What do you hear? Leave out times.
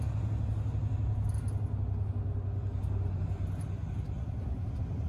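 A bus's engine and road noise heard from inside the cabin while it drives.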